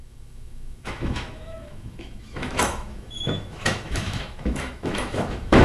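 Wooden door with a glass pane being opened and closed: a run of clicks and knocks from the handle and latch with footsteps, then the door shut with a loud knock near the end.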